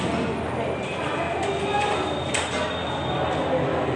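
Voices talking quietly, with one sharp click about two and a half seconds in.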